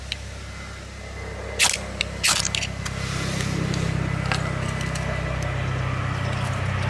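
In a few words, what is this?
ferro rod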